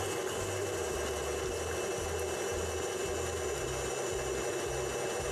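KitchenAid tilt-head stand mixer running steadily at medium-high speed, its beater creaming butter and sugar in the steel bowl.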